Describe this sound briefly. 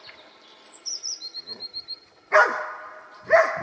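A hunting dog barking at a squirrel up in the spruces.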